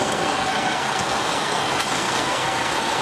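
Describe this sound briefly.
Fire engine siren wailing in long rising and falling sweeps.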